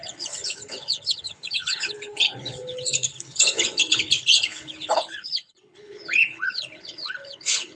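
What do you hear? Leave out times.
Domestic chicks peeping: many short, high, falling chirps, with a hen clucking low among them.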